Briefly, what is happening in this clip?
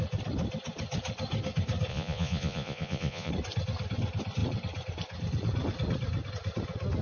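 A fishing boat's engine running steadily, a constant hum with a fast, rough low-end throb.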